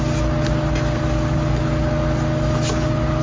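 Room tone: a steady low hum with a faint held tone, and a few faint ticks, about a half and two and a half seconds in.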